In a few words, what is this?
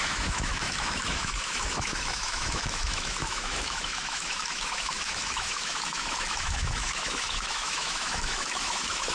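stream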